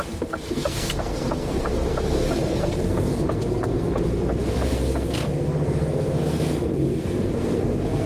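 HGV truck's diesel engine running under way, heard from inside the cab, its note rising from about two seconds in and then levelling off. A fast, even ticking runs through the first few seconds.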